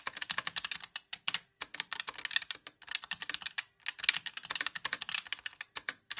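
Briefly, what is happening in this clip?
Fast typing on an Asus ROG Strix Scope RX keyboard with RX Red linear optical switches: rapid, dense key clicks.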